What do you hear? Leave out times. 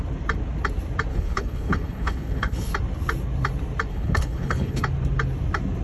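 Semi-truck's diesel engine idling with a low steady run, heard from inside the cab in the rain.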